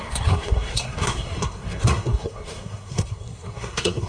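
Irregular light taps and clicks of Wirehaired Pointing Griffon puppies' feet on concrete and on stainless steel saucer feeding pans as they walk about and step into the pans.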